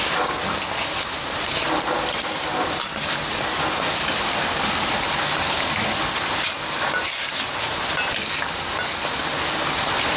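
Diced vegetables sautéing in oil in a metal pot with a steady sizzle, stirred with a wooden spoon that scrapes and knocks irregularly against the pot.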